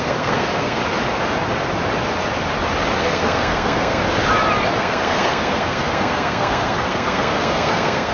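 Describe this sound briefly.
Steady rushing of wind and moving water, swelling slightly a couple of times, with no clear engine tone.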